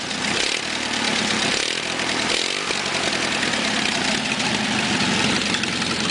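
1980 Dayton GT garden tractor's 20 hp engine running steadily at idle with no exhaust fitted, in good running order with its freshly rebuilt fuel system.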